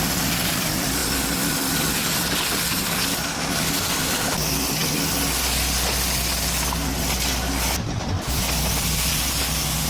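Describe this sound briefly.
Gas-engine pressure washer running steadily while its wand blasts water against a truck's hood and camper shell. The sound shifts abruptly a couple of times.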